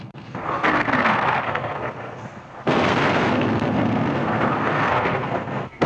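Artillery shell explosions: sudden loud blasts about a half, two and a half and five and a half seconds in, the middle one rumbling on for about three seconds, with a falling whistle over the first.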